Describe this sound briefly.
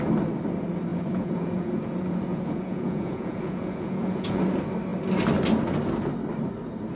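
Manx Electric Railway electric tram running, heard from inside its wooden front cab: a steady low motor hum that shifts a little in pitch, with frequent irregular clicks and knocks from the wheels on the track.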